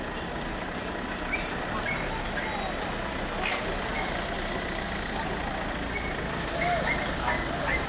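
Steady low rumble of street noise with faint, scattered voices, and one sharp click about four seconds in.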